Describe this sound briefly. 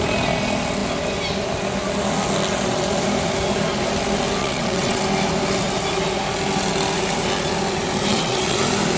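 Helicopter hovering and working slowly along a tree line with a suspended multi-blade circular-saw tree trimmer.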